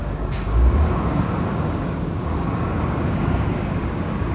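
Water well drilling rig's power unit running steadily while its control levers are worked, with a short hiss about half a second in.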